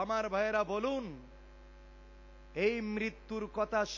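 A man's voice over a PA in long, drawn-out, chant-like phrases, over a steady electrical mains hum from the sound system that is heard alone in a pause of about a second midway.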